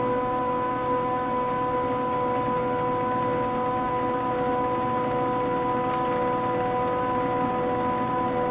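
Stepper motors of a home-built CNC hot-wire foam cutter driving the lead screws through a slow cut: a steady, noisy whine of several high tones held at an even pitch.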